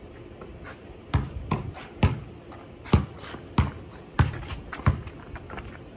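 A basketball dribbled on a concrete driveway: a string of sharp bounces, about one every two-thirds of a second, from about one and a half seconds in.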